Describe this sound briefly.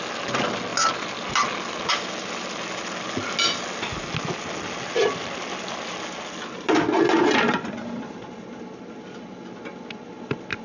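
Sliced onions and ginger sizzling in hot oil in a stainless steel skillet, with a metal utensil clinking and scraping against the pan as they are stirred.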